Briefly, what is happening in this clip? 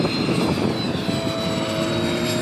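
Electric motor of an RC model F-18 (Blue Angel) flying overhead.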